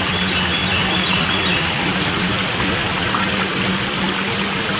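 Steady rushing noise with a faint low hum beneath it, even throughout, with no distinct splashes or knocks.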